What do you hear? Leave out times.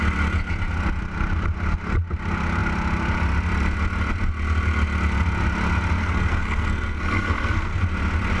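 Go-kart engine running hard on a lap, heard close up from the kart itself. Its note rises and falls gently with speed through the corners over a steady low rumble.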